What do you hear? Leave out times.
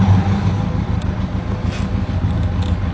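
A motor vehicle engine idling steadily.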